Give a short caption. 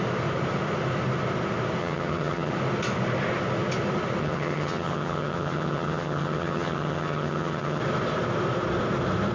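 Inside a moving city bus: steady engine and road noise with short rattles and clicks from the cabin.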